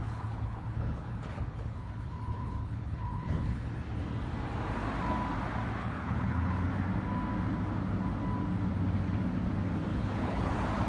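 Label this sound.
garbage truck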